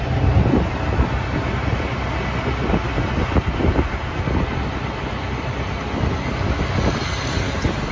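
Auto-rickshaw under way at road speed: its small engine running steadily beneath a steady rush of wind and road noise coming in through the open side.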